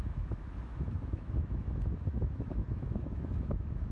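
Wind rushing through an open window of a moving car, buffeting the microphone with a loud, gusting low rumble.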